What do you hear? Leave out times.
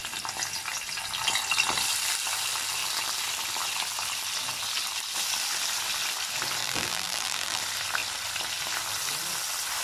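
Sliced shallots, lemongrass and curry leaves hitting hot oil in a wok.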